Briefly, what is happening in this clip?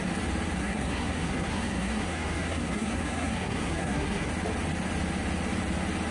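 2013 Honda Scoopy scooter's single-cylinder engine idling steadily just after a cold start.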